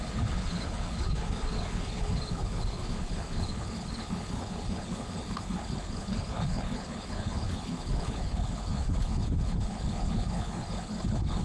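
Insects chirping in a steady, high-pitched pulsing rhythm, over a low, uneven rumble. A single sharp click about five and a half seconds in.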